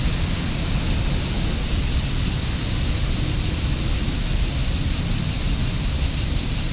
Daye Rd., Beitou Dist. - Sitting on the roadside
Sitting on the roadside, Hot weather, Cicadas sound, Traffic Sound
Taipei City, Taiwan, 9 July 2014